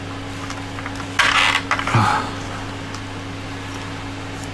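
A single sharp plastic click about one and a half seconds in, as a small printed part is pressed onto the end of a steel axle rod in a plastic spool holder, followed by a brief rustle of handling. A steady low hum underneath.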